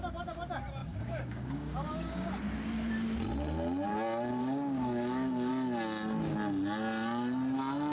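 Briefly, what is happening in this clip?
Modified Maruti Gypsy's petrol engine revving up and down over and over as it is worked through a dirt off-road course.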